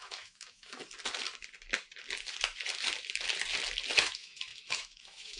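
Packaging being handled and opened: irregular crinkling and rustling, with a sharper crackle about four seconds in, dying away near the end.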